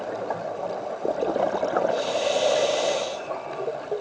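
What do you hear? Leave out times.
Scuba breathing heard underwater through the camera housing: exhaled bubbles from a regulator bubble and crackle throughout.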